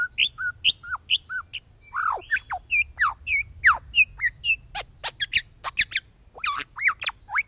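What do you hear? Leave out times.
Lyrebird singing at close range.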